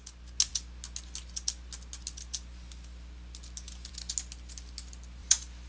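Typing on a computer keyboard: a run of keystrokes, a short pause, then a second run, with one louder keystroke near the end.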